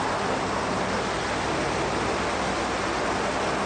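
A steady, even rushing noise with no speech.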